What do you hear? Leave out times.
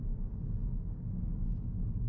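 Steady low road and engine rumble inside the cabin of a 2022 Mazda3 hatchback with a 2.0-litre SKYACTIV-G four-cylinder, driving.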